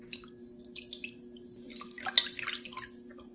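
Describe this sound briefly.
Water with agar powder sloshing in an aluminium pot as the pot is swirled by hand.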